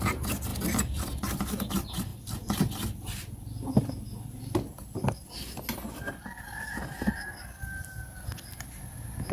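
A rooster crowing in the background, one drawn-out crow that falls slightly in pitch about six and a half seconds in. Scattered light clicks and knocks of handling come and go around it.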